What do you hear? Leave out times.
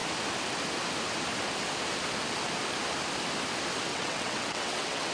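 Waterfall in full spring flow, with the river below it rushing over rocks: a steady, loud rush of water.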